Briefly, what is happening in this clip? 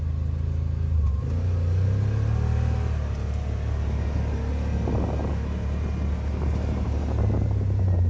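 Side-by-side UTV engine running while crawling over a rough dirt trail, its note rising and falling with the throttle, with occasional knocks from the machine jolting over ruts.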